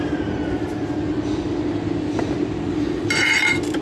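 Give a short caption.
A steady low mechanical hum.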